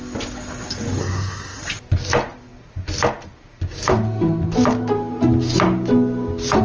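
Kitchen knife slicing a cucumber on a plastic cutting board: about six sharp knocks of the blade hitting the board, roughly one a second, starting about one and a half seconds in.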